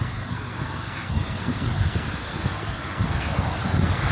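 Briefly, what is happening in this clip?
Wind buffeting the microphone outdoors.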